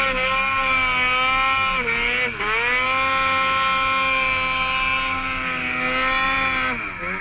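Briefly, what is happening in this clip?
Ski-Doo Gen 4 850 snowmobile with an RK Tek big-bore kit, its two-stroke engine held at high revs under load in deep powder. The revs dip briefly and climb back several times as the throttle is eased and reapplied.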